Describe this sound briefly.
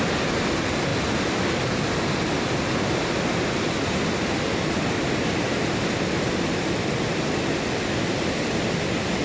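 Pacific surf breaking offshore and washing up the sand on an incoming tide: a steady, even rush of water with no single wave standing out.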